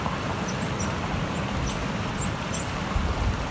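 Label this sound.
birds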